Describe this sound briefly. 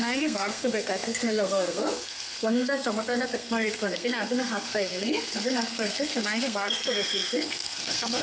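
A metal ladle stirring and scraping chopped vegetables around a pot as they fry, in repeated strokes over a steady sizzle.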